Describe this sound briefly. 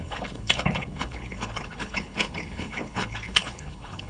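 A run of irregular sharp clicks and clacks of hard objects being handled, over a low steady hum.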